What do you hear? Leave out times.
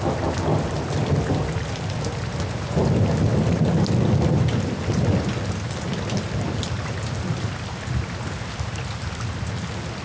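Steady rain falling on wet, puddled pavement, with drops spattering.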